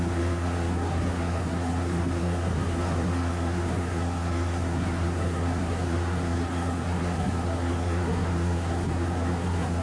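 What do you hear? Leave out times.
Inside the cabin of a Cessna 208B Grand Caravan in level cruise: the single PT6A turboprop and its propeller make a strong, steady low hum, with a constant rush of engine and airflow noise over it.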